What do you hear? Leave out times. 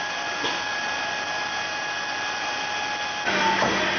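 Loud, steady hiss and roar of running aircraft machinery inside a cargo hold.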